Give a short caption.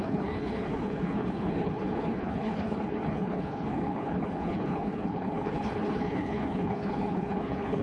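Scania K230UB city bus driving at speed, heard from inside the passenger cabin: engine and ZF Ecomat automatic gearbox running with a steady drivetrain whine over road noise.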